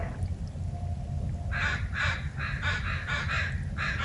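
Crow cawing, a call fading at the start and then a fast run of harsh caws, about four a second, from a little under two seconds in.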